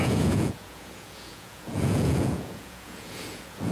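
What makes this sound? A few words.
microphone noise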